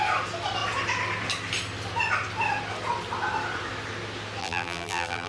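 A dog whimpering in short, high-pitched whines over a steady low hum, with a couple of sharp clicks about a second in.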